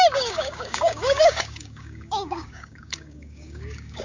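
A young child calls out in a high voice over the first second and a half, with a shorter call about two and a half seconds in. Hands splash and stir shallow muddy water while grabbing for fish.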